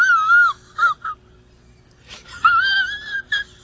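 A man whimpering in a high, wavering falsetto: one wobbling wail at the start and a second, shorter one about two and a half seconds in, with a brief gap of quiet between.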